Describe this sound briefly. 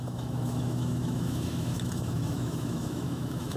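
A deck of tarot cards being shuffled by hand.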